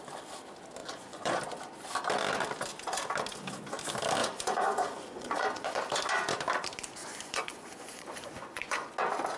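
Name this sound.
wiring harness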